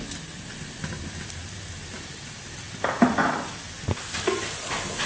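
Sliced onions sizzling in hot oil in a kadhai, a steady hiss, with a few sharp knocks about two and a half and three and a half seconds in. The sound cuts off suddenly near the end.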